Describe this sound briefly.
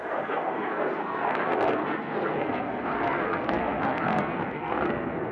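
Lockheed Martin F-22 Raptor's twin Pratt & Whitney F119 turbofans at high power.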